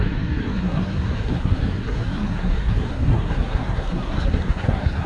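Wind buffeting the microphone of a camera mounted outside a vehicle driving along a gravel road: a steady, gusty rush with a heavy low rumble.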